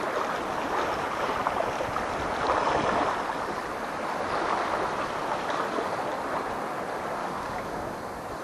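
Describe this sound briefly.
Small sea waves lapping and washing against the rocks just below, a steady wash that swells and eases.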